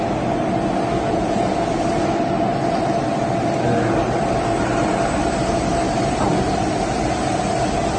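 Vertical machining center running: a steady mechanical hum with one constant whine over it.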